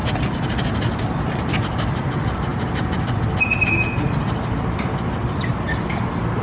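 Steady low rumbling background noise, with a brief high squeak about three and a half seconds in.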